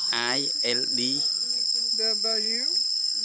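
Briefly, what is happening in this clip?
Steady, high-pitched insect drone that holds a constant pitch throughout, with people's voices talking on and off over it.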